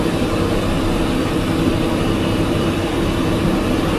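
Steady low hum of room noise in a large church hall, from electric fans and the sound system, with no sudden sounds.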